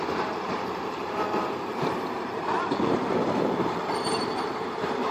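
Train running on rails: a steady rumble of wheels and running gear, with a red DR class 112 diesel locomotive on the neighbouring track during a side-by-side run.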